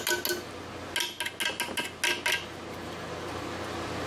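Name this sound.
alligator clip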